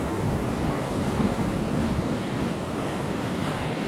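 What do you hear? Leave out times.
Ocean surf: waves washing onto a beach in a steady rushing noise.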